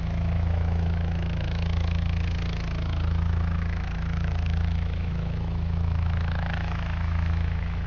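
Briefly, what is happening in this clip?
Helicopter flying sound: a steady low rotor drone that pulses evenly, with a rushing noise above it that swells and fades now and then.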